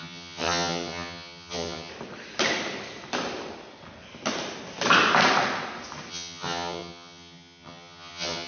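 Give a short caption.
Sharp, echoing knocks of toy swords striking one another during a choreographed stage fight, with footfalls on a wooden gym floor.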